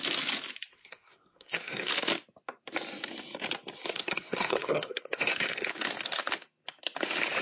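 Handling noise from a phone being moved around: rustling and scraping on its microphone in several stretches, with scattered clicks.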